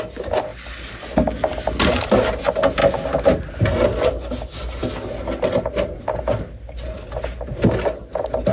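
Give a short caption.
Hand screwdriver work on a furnace's sheet-metal control-board bracket: scattered small clicks, scrapes and rubbing as a screw is turned and the board is worked loose from its keyhole mounts, with a few sharper metal knocks.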